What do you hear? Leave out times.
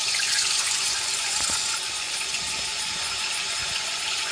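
Tap running steadily into a sink, the stream splashing onto a silicone mould as the water level rises, with a few faint knocks.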